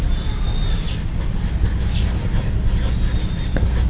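Marker pen writing on a whiteboard: light scratchy strokes, with a thin high squeak of the tip twice.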